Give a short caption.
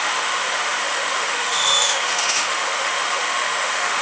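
Bridgeport milling machine running with a steady hum as its spindle turns a pointed centre over the work.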